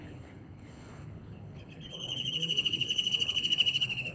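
An animal's high-pitched trill of rapid pulses, about ten a second, beginning around one and a half seconds in and lasting about two and a half seconds.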